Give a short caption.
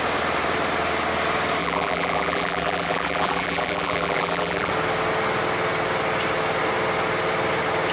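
Richpeace 20-head flat embroidery machine stitching at 1200 RPM: its many heads run together as one dense, even mechanical noise with steady hum tones underneath.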